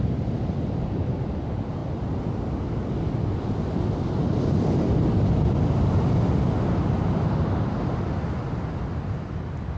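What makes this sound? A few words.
ocean waves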